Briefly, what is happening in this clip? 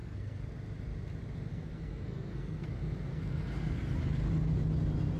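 A motor vehicle passing.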